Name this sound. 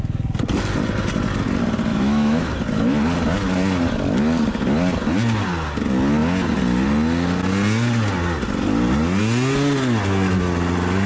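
dirt bike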